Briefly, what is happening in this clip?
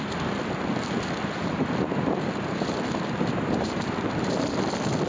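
Wind buffeting the phone's microphone over the steady rush of traffic in a road tunnel, heard from a moving vehicle.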